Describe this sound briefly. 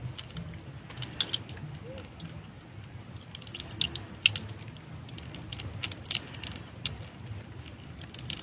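Wet lake plants being pulled and handled in shallow water: irregular small splashes, drips and rustles of wet stems, over a steady low rumble.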